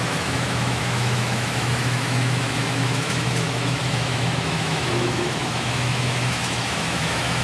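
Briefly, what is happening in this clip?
PD2 maize grits milling machine running: a steady low motor hum under a loud, even hiss of corn going through the mill.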